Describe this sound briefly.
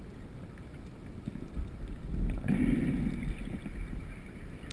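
Underwater sound of a scuba diver's breathing.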